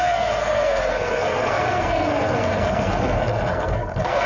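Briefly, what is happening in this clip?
Xinlehong RC car's electric motor whining, its pitch climbing and falling again and again as the car speeds up and slows down, over a hiss from the tyres.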